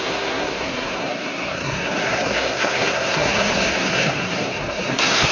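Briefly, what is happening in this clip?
Eureka Pet Pal vacuum cleaner motor running with a steady whine over rushing air, its pitch sliding down and shifting. The sound changes abruptly several times, with stretches of rough, uneven low noise.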